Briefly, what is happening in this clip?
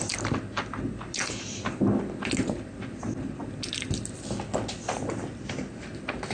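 Close-miked eating sounds: Indian sweets being bitten and chewed.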